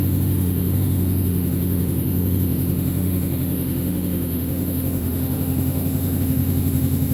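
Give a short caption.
A 2012 Yamaha R6's inline-four engine idling steadily.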